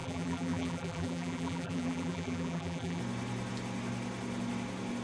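Steady low machine hum over a faint even hiss; no rubbing strokes stand out.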